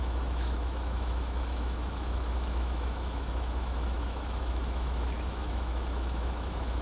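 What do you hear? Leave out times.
Semi truck's diesel engine idling steadily, a low rumble heard inside the cab, with a few faint clicks over it.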